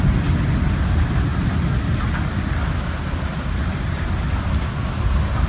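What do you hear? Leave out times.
Heavy rain falling steadily in a squall line thunderstorm.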